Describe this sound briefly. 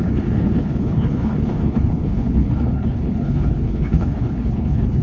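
Heavy diesel construction machinery running steadily.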